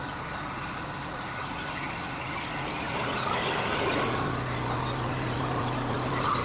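Pressure washer's engine running steadily at a distance while water is sprayed onto plants, giving an even hiss. A low steady hum comes in about four seconds in.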